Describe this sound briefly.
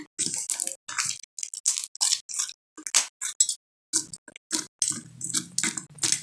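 Thick white slime filled with beads being squeezed and stretched by hand in a metal bowl, giving irregular sticky clicks and pops.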